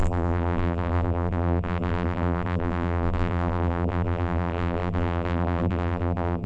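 Steady rush of wind buffeting the microphone of a camera on a moving bicycle.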